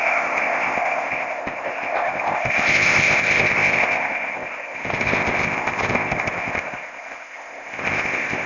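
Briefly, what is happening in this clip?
Skis sliding and scraping over hard-packed snow, heard close up through a boot-mounted action camera, as a loud gritty crackle.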